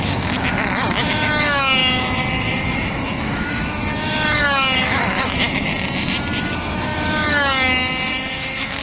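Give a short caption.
Small two-stroke model aircraft engines on control-line racing models running flat out as the planes circle.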